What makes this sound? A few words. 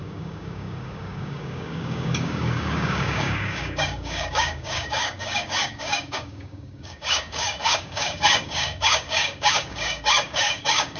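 hacksaw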